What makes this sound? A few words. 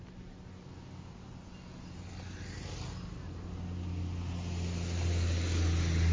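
vehicle engine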